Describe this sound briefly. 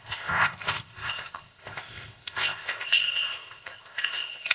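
Metal clinks, knocks and scrapes of a pipe clamp and tools on a borewell's rising pipe as it is handled.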